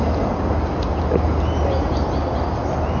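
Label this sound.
wind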